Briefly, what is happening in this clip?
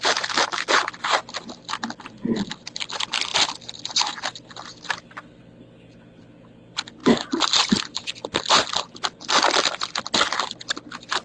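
Trading card pack wrappers crinkling and tearing as packs are opened by hand. The sound comes in quick, irregular bursts.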